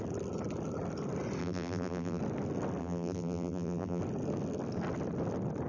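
A motorcycle running steadily while riding along, its engine noise mixed with road and wind rush at the handlebar-mounted microphone.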